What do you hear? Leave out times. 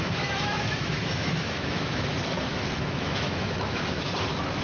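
A steady low rumble with scattered light clicks and knocks.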